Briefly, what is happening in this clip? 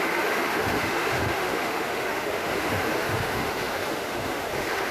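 Small sea waves washing and breaking in shallow water, with wind buffeting the microphone in irregular gusts.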